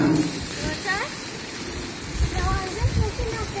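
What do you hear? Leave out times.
Children's voices calling and shouting at a distance, in short scattered calls over a steady hiss, with irregular low rumbles of wind buffeting the microphone.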